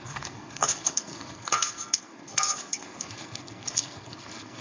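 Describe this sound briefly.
Hands mixing fish pieces into a wet mustard-paste marinade in a steel bowl: soft handling and rustling.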